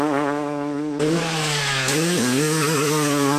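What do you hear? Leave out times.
Two-stroke Suzuki motocross bike ridden hard on a dirt track, its engine revving up and falling back again and again as the rider works the throttle through the gears and corners.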